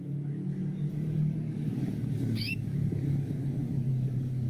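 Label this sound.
canary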